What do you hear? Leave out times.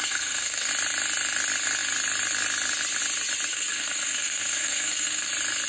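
DeWalt cordless drill running steadily, spinning a wooden spoon through egg whites in a glass bowl.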